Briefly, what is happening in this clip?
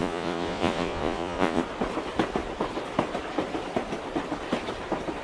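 Train carriage running along the track, heard from inside the coach: a steady rushing rumble with a quick, uneven clatter of wheel knocks over the rail joints.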